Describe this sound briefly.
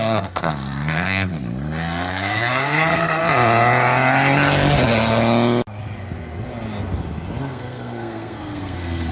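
Rally car engine revving hard, its pitch climbing and dropping again and again with throttle and gear changes.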